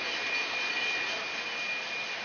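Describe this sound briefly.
Lionel O gauge model trains running on three-rail track: a steady rolling rumble and motor whir.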